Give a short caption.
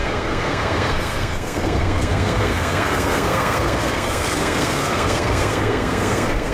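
Freight train hauled by diesel locomotives passing close by.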